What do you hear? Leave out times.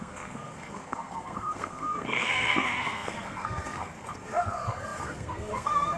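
Goats bleating, a string of short calls one after another, some with a wavering pitch.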